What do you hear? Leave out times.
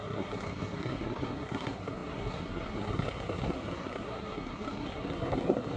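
A boat's engine running steadily while under way.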